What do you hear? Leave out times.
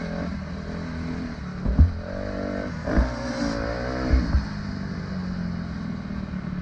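Dirt bike engine running under way, rising and falling in pitch with the throttle in two spells.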